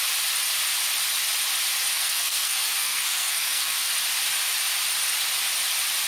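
A steady, even hiss with a faint, constant high-pitched whine, unchanging throughout.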